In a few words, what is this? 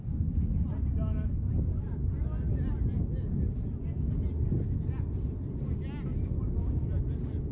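wind noise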